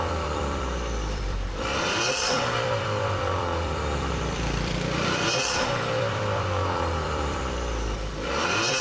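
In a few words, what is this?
car exhaust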